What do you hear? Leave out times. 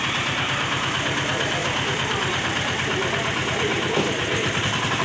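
Motorcycle engine idling steadily, with a fast even pulse.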